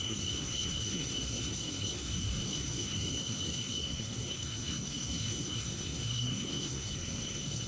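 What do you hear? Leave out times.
Jet turbine running steadily at an airport ramp.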